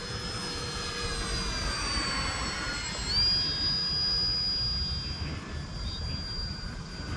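High whine of radio-controlled model airplanes' electric motors and propellers flying overhead. The pitch sags, then jumps up sharply about three seconds in and holds steady.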